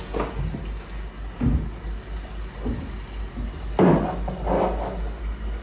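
Kitchen handling noises: a few light knocks and clatters, with one sharp, much louder knock about three and a half seconds in that rings briefly.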